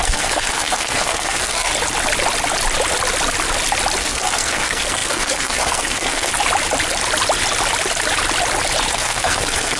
A small stream of water, recorded at Mont-Bélair, Quebec, Canada // recorded with zoom H4N